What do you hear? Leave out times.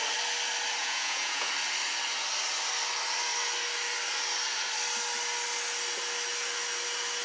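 Wet/dry shop vacuum running steadily: a constant rushing of air through the hose with a steady hum.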